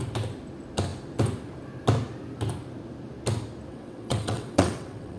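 Typing on a computer keyboard: a string of irregular keystroke clicks, some in quick pairs, with short pauses between them.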